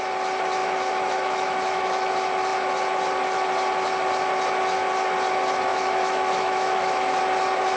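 Colchester 1800 geared-head lathe running at a steady speed, with a steady gear whine, while a tap held in the tailstock threads a Delrin part.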